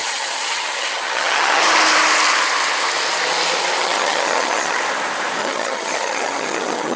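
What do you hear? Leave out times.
Buses driving past on a wet road, their engines running and their tyres hissing on the wet tarmac.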